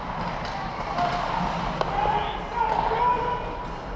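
Ice hockey rink sound: players' and spectators' voices calling out, with one sharp crack of a puck impact about halfway through.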